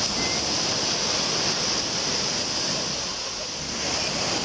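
Small waves breaking and washing up a sandy beach: a steady hiss of surf.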